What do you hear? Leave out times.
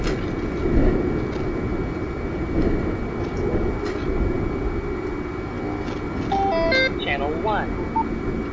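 Tennis court ambience: a steady background rumble with indistinct distant voices and a few isolated sharp knocks.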